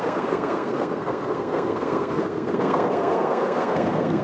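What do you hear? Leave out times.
Strong storm wind buffeting the microphone, over the steady rush of storm waves breaking on the shore.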